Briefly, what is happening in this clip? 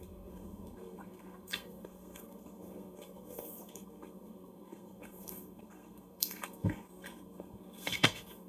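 Close-up eating sounds.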